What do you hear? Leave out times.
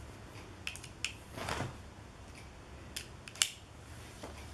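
Scattered light clicks and a short scrape of screwdriver bits and a flexible screwdriver shaft being handled, with bits being taken from their plastic holder.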